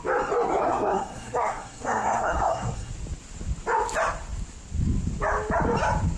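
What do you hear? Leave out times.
A dog barking several times in short runs.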